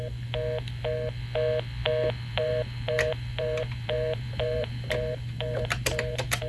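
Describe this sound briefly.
Cortelco Patriot II desk phone heard through its handset earpiece.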